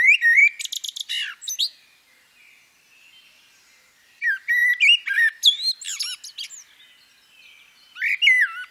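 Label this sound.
songbird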